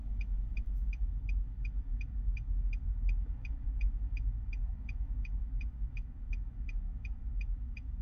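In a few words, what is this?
hazard flasher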